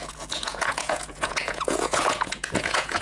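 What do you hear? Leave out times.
Plastic blister pack and cardboard backing of a diecast toy car crinkling and crackling in a steady run of small clicks as the pack is torn open and the car is pulled out.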